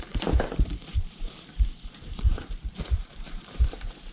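Bubble wrap crinkling and packing tape being peeled off by hand, an irregular run of small crackles with soft knocks from handling.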